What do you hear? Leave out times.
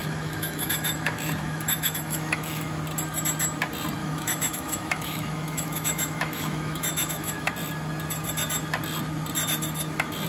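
Jones & Shipman 1400 surface grinder running with flood coolant: a steady motor hum under a grinding hiss, with frequent sharp ticks, as the wheel takes a light pass of about a thousandth of an inch across steel discs.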